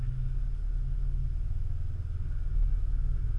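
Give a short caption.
BMW E46 330Ci's 3.0-litre straight-six running at low revs through a Bastuck aftermarket exhaust: a steady low rumble that rises and falls a little.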